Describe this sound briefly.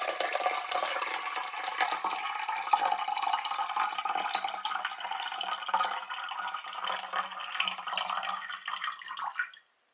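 Water poured from a stainless steel YETI Rambler 12oz bottle into a clear measuring jug.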